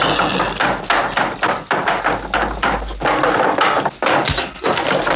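Film soundtrack: a rapid, irregular run of thumps and knocks, several a second, over a steady noisy background.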